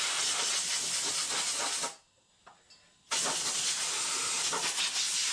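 Compressed-air blow gun blasting dust out of a mower engine's air filter housing: a loud hiss that stops a little over one and a half seconds in and starts again about a second later.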